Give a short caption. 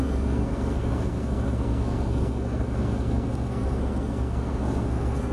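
Opel Blazer SUV cruising at about 120 km/h, heard from inside the cabin: a steady engine drone mixed with road and wind noise.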